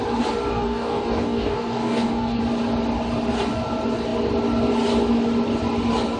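Running sound aboard a Seibu 2000 series electric train's motor car cruising: a steady traction motor and gear hum over the rumble of the wheels, with a click from the wheels passing over a rail joint every second or two.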